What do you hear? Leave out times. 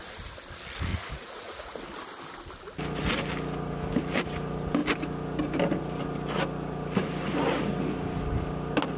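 Knife chopping leafy greens on a plastic cutting board: irregular sharp knocks.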